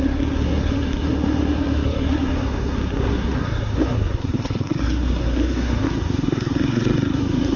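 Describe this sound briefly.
KTM EXC-F 500 single-cylinder four-stroke enduro motorcycle engine running under way. Its note rises and falls again and again as the throttle opens and closes, with short dips where it eases off.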